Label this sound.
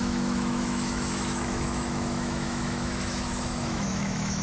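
tank engine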